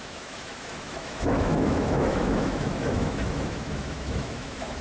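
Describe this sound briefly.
Thunderstorm: steady rain with thunder.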